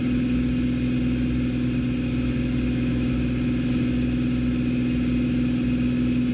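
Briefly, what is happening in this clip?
Single-engine propeller airplane's engine and propeller running steadily in cruise, a loud even drone with a strong low hum, heard inside the cockpit.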